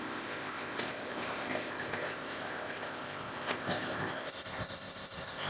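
Street traffic of motorbikes and cars, with a loud high-pitched squeal about four and a half seconds in lasting about a second, and a brief second squeal near the end.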